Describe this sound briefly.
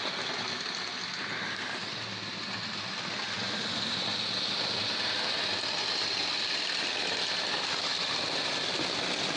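Model trains running on a layout's metal track.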